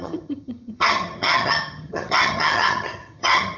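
Dog barking repeatedly: a run of short, sharp barks, several in quick succession with brief pauses between clusters.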